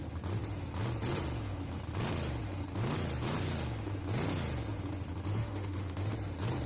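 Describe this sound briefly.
Drag race car's engine idling loudly.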